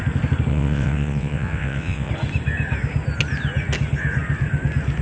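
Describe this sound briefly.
Many birds calling over one another.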